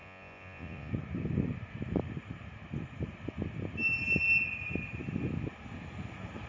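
A train passing, its wheels clacking in quick groups over the rail joints under a steady rumble. A brief high squeal comes about three and a half seconds in.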